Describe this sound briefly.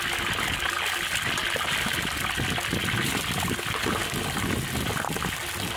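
Pork trotters deep-frying in a large wok of hot oil.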